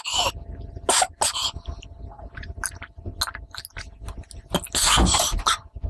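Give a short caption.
A boy coughing and clearing his throat between sips of water, his throat burning from spicy food.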